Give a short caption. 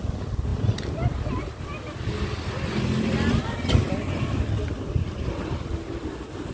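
Wind rumbling on a phone's microphone.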